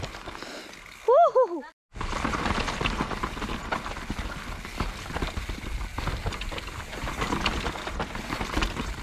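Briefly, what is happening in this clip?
2019 YT Capra mountain bike riding down a steep dirt and root trail, heard from its handlebar camera: steady tyre and rattling noise. A few short pitched sounds that fall in pitch break through.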